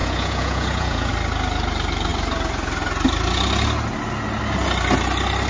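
Swaraj 744 tractor's three-cylinder diesel engine running steadily under load as the tractor works to pull free of deep paddy-field mud. The engine note dips briefly about three and a half seconds in, with two short knocks around it.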